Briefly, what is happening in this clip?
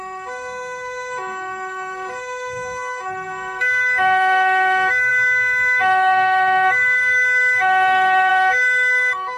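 Dutch police cars' two-tone sirens sounding together, alternating evenly between a low and a high note.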